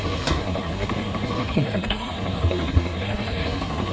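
A man gulping beer from a can, a few faint swallows, over a steady low hum.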